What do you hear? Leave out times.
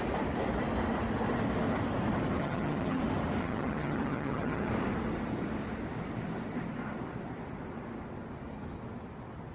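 Intermodal freight train's container cars rolling by on the rails with a steady clickety-clack of wheels over the track.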